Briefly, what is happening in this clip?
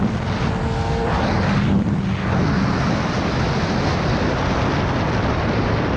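Sport motorcycle ridden at highway speed: heavy wind noise on the microphone over the engine's drone, whose pitch climbs slowly and drops back a couple of times.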